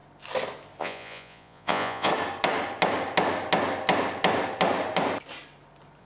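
A hammer strikes a thin steel rod clamped in a bench vise, bending it over the vise jaws. After a couple of lighter knocks there is a quick run of about ten blows, roughly three a second, each ringing.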